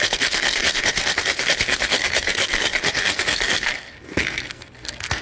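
Ice rattling in a Boston shaker (a glass set into a metal tin) shaken hard and fast: a rapid, steady clatter that stops about three and a half seconds in. Two single sharp knocks follow.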